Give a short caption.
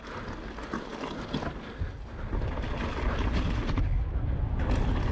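Mountain bike ridden fast over a dirt trail: wind buffeting the camera microphone with a deep rumble, tyres rolling and rattling over dirt and stones, growing louder as speed builds. It opens with a short rising 'woo' shout.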